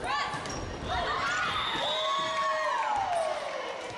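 Women volleyball players shouting in a gym hall. Short calls come first, then several voices shout and cheer together for about three seconds as the rally ends, with one long cry sliding down in pitch near the end.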